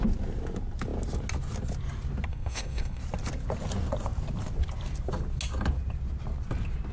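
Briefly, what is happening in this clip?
Scattered clicks, taps and creaks of plastic and rubber engine-bay parts as a VW Mk4's turbo inlet pipe and intake hose are wiggled and pulled up by hand, with pliers working at the pipe's metal retaining clip.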